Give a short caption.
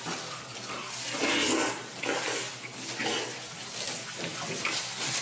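Close-miked eating: two people gnawing stewed beef off the bone and chewing, a dense run of wet smacks and short clicks, with now and then a brief low hum or grunt.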